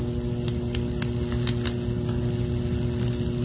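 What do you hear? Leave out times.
Steady electrical hum from the microwave-oven transformer powering a Lichtenberg fractal wood burner while it burns into wet red oak, with scattered faint sharp clicks.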